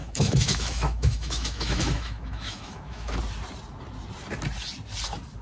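Paper and card being handled: a few sharp taps and clicks about half a second in, then soft rustling and scraping, with a couple more light taps near the end.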